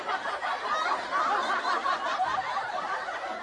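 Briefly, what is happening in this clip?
Laughter of many people, dense and continuous, starting abruptly.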